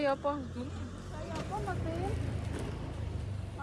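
Steady low rumble of road traffic under people talking, with a short spoken word at the start and quieter voices about halfway through.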